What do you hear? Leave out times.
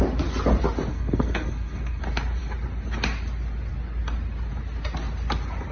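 Irregular light taps, clicks and scratches of kittens playing with toys.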